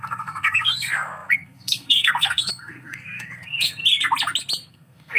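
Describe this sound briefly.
White-rumped shama singing: a long run of varied phrases of clear whistles, pitch glides and harsher notes, broken by short pauses.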